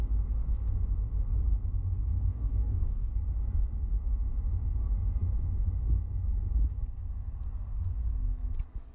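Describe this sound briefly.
Steady deep rumble of a San Diego Trolley light-rail car moving along its track, heard from inside the car.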